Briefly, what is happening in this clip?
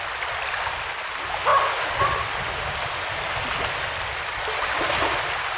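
Gentle shallow water lapping and trickling over wet sand at low tide, swelling softly a couple of times.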